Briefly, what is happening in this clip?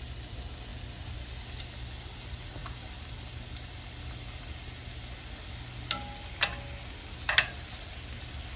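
Seasoned chicken breasts sizzling steadily in a buttered cast-iron grill pan. Now and then metal tongs click against the pan.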